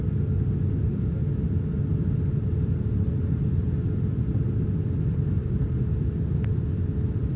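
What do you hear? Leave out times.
Steady low rumble of jet engines and rushing air heard inside an airliner cabin during the climb after takeoff.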